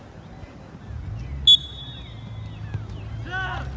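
A single short, sharp blast of a referee's whistle about halfway through, followed near the end by people shouting on the field.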